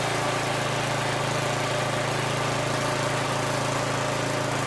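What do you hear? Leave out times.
Craftsman tiller's Briggs & Stratton single-cylinder engine running steadily at an even pitch and level.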